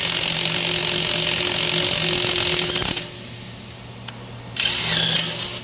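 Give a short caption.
Shop machinery running with a steady low hum, broken by two loud stretches of harsh noise.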